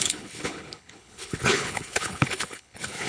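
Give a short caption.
A cardboard box being cut open with a box cutter and its flaps pulled back: irregular scraping and rustling of cardboard and packing tape with sharp knocks.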